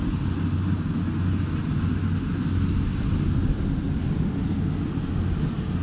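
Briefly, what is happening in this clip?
Rice combine harvester engine running steadily across the paddy, a constant low hum, with wind rumbling on the microphone.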